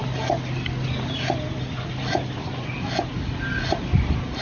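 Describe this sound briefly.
Cleaver slicing lemongrass stalks on a round wooden chopping board.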